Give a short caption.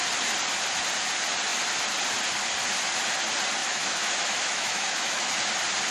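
Heavy rain falling steadily on leaves and ground, an even, dense hiss.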